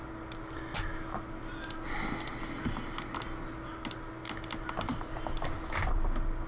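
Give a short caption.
Irregular clicks from a computer keyboard and mouse while editing on a PC, over a faint steady hum.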